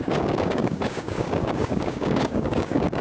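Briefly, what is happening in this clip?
Wind buffeting the camera microphone: a steady rush of noise broken by frequent short buffets.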